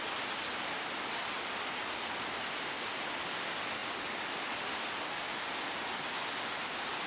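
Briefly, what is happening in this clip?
Steady rush of a whitewater river rapid: water pouring over and around boulders in a continuous loud wash of noise.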